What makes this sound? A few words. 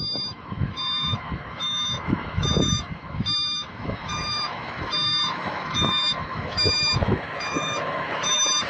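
reversing alarm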